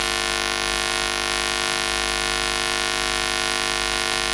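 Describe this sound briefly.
Steady electrical hum with many overtones over a faint hiss.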